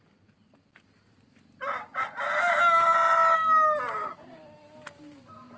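A rooster crowing loudly about one and a half seconds in, a stuttering start drawn out into a long call that drops in pitch as it ends. A second, fainter crow follows near the end.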